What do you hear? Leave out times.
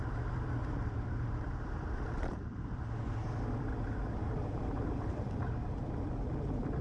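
Loud, steady wind rumble on an action camera's microphone from a fast road-bike descent.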